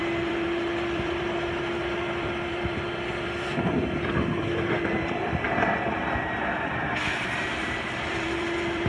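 Carpet extractor's vacuum suction pulling flood water out of a soaked carpet through a stainless extraction wand: a steady rush of air and water over a constant hum and a faint high whine from the vacuum motor.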